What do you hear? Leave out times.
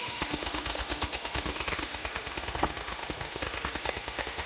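Sport motorcycle engine held at high revs while the rear tyre spins and smokes against the pavement in a burnout.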